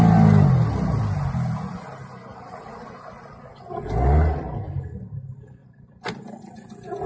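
The wooden riverboat's motor revs up and then eases off after about a second, dropping to a much quieter running sound. It gives one more short rev about four and a half seconds in, and a single sharp click comes near the end.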